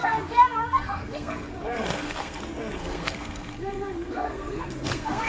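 Water splashing in a swimming pool as swimmers dive, surface and move through the water, with high-pitched voices calling out near the start and end.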